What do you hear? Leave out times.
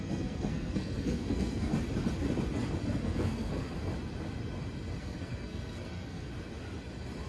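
Union Pacific manifest freight train's cars rolling past fast at close range: a steady rumble of steel wheels on the rails.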